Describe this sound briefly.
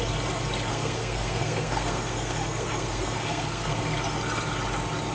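Aquarium filtration running: steady water flow with a constant pump hum.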